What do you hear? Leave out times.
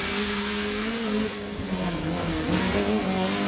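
Proton Satria rally car driving past on a dirt road.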